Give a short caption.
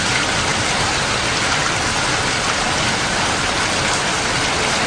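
Steady rain on a window pane: an even, unbroken hiss of many drops with no single drop standing out and no change in strength.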